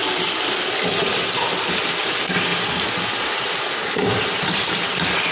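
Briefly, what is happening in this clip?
Raw chicken pieces dropped one at a time into a large aluminium pot of vegetables in hot liquid, each making a wet splash and knock against the pot over a steady hiss from the pot.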